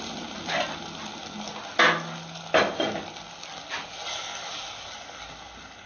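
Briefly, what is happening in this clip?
Hot tadka of spiced fat and whole dried red chillies hitting karhi in a clay pot: a loud sizzle that slowly dies away to near silence, with several sharp knocks and scrapes of the metal pan and stirring spatula against the pot.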